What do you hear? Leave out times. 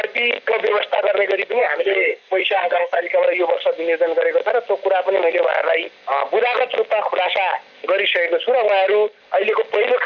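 Speech only: one voice talking steadily in Nepali, with short pauses, with the narrow, thin sound of a radio broadcast.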